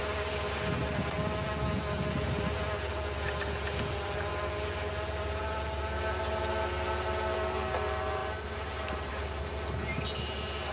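Amtrak passenger train backing slowly along the track: a steady low rumble with a whining tone running through it that fades near the end.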